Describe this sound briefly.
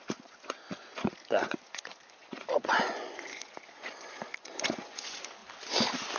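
Scattered light clicks and rustles from hands handling a freshly caught grayling close to the microphone.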